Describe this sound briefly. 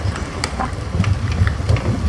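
Stamp album pages and stamps burning in a fireplace.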